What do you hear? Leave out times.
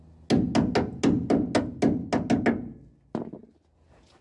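Metal hand tools clinking against a rusted leaf-spring shackle bolt.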